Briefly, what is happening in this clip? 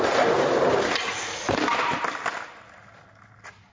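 Skateboard wheels rolling on concrete, with a couple of knocks from the board.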